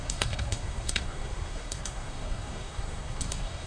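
Scattered clicks of computer input at a desk: about eight short sharp clicks, irregularly spaced and some in quick pairs, over a faint low steady hum.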